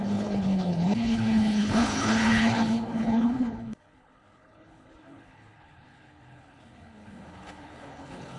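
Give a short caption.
Rally cars' engines on a tarmac stage, revving hard and climbing up through the gears as they approach and pass. The sound comes in three short cuts, each rising to a loud pass.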